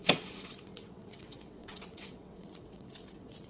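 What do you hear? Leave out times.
Knife slicing a green bell pepper into rings: a string of short, crisp cutting strokes, with a few sharper knocks of the blade on the cutting board.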